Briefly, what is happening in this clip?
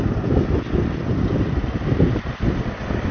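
Fiat Ducato van pulling away and driving off.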